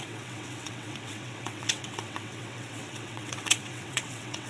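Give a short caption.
Irregular small wet clicks and smacks of a mouth chewing a fresh wad of loose-leaf chewing tobacco.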